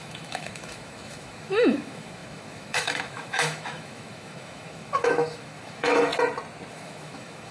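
Close-miked eating: crisp crunches of a fresh lettuce leaf being bitten and chewed, mixed with sharp clinks of a fork against a ceramic bowl. These come in a few short clusters, the loudest about two and a half and five and a half seconds in.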